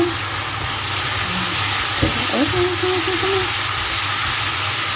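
Sliced mushrooms sizzling steadily as they stir-fry in a non-stick wok, with a silicone spatula stirring and scraping them around the pan.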